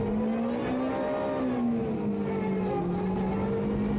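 Rally car engine under hard driving, heard from inside the cabin, its revs rising and falling with the throttle and gear changes.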